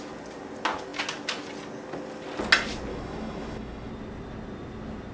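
Refrigerator door being pulled open: a few light knocks, then a sharp click about two and a half seconds in, followed by a steady low hum.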